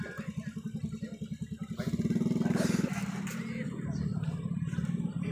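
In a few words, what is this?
motorcycle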